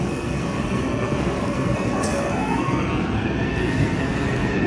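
Interior running sound of a Yokohama Municipal Subway 3000R-type train: the whine of its Mitsubishi IGBT-VVVF inverter drive rises in pitch about halfway through as the train accelerates. Underneath is a steady rumble of the wheels on the rails, heard from inside the car.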